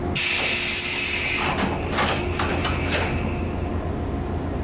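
JR West 115 series train's pneumatic doors closing. A sharp hiss of air about half a second in is followed by the door panels sliding shut with several clunks over the next two seconds, over a steady low hum from the stationary train.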